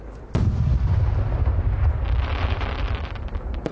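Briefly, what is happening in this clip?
Size-8 (No. 8) senrin-dama aerial firework shell.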